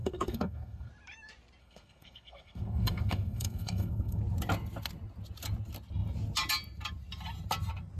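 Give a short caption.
Sharp clicks and knocks at the open firebox of a small metal wood-burning stove as the fire is tended with a hand, over a steady low rumble.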